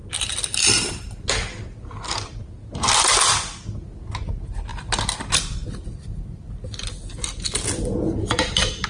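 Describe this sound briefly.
Small tin and plastic containers of slime toppings being handled: a series of sharp clicks, taps and short rattles.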